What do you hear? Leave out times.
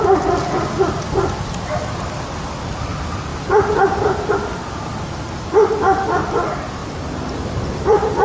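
A dog barking in short clusters of two or three barks.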